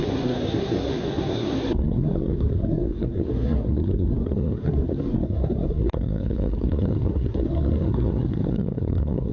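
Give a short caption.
Honda V-twin dual-sport motorcycle being ridden on gravel roads.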